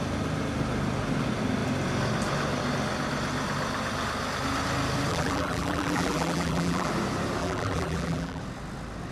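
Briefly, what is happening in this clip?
Street traffic with the diesel engines of vintage London buses running. In the first part one bus engine's note rises slowly as a red Routemaster double-decker drives up the street.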